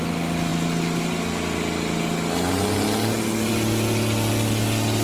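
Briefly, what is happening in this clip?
Gleaner R72 combine's diesel engine running.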